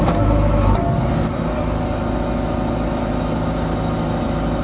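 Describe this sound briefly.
Diesel engine of a JCB backhoe loader running while it demolishes a tin-roofed shack.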